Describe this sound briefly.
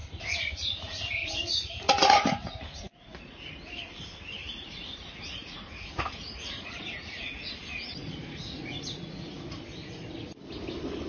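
Small birds chirping and twittering almost throughout, with a few sharp clanks of steel pots and bowls being handled.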